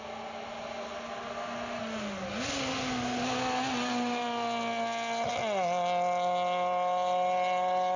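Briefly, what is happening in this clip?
Fiat Seicento's small four-cylinder engine revving hard under full acceleration in a slalom run, the pitch climbing as it passes with a rush of tyre and wind noise.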